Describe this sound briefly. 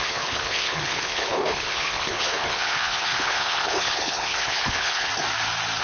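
Potato and ridge gourd pieces sizzling steadily as they fry in hot oil in a kadhai, with scattered knocks and scrapes as they are stirred.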